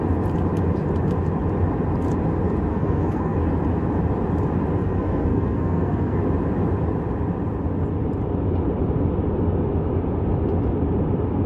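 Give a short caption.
Steady cabin noise inside an Airbus A319-112 airliner in flight: the even low rumble of its CFM56 turbofan engines and the airflow over the fuselage, heard from a window seat over the wing, with a faint steady hum above it.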